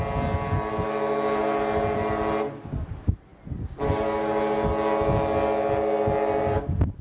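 The SS Emerald Seas' horn sounding two long, steady blasts of about three seconds each, a little over a second apart, with several tones sounding together in a chord.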